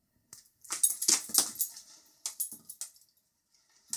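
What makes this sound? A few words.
dog collar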